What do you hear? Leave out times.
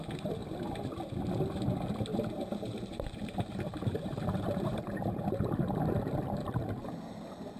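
Scuba diver's regulator exhaling, heard underwater.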